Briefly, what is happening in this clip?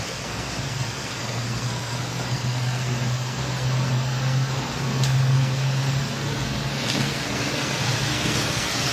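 Model train running on a layout.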